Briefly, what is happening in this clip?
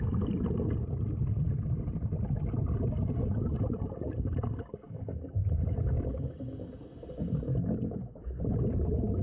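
Low underwater rumble and gurgle of churning water and rising air bubbles around a submerged camera.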